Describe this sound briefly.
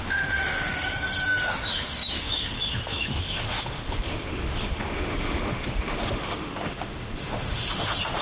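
Thai Ridgeback puppies playing and feeding: faint scuffling and small clicks.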